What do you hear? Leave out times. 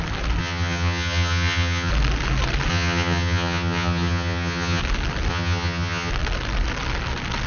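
Rainy city street ambience: a steady low rumble of traffic under the hiss of rain.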